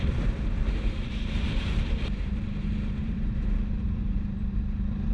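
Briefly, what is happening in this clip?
Quad bike (ATV) engine running at a steady, even speed while riding over grass, with wind rumbling on the helmet microphone.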